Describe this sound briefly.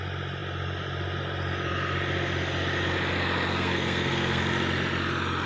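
New Holland (Fiat) 480 tractor's diesel engine running steadily as it pulls an implement through the tilled field.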